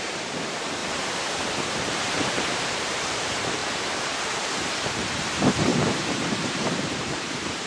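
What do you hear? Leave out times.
Pacific surf breaking and washing up the sand, a steady rushing hiss.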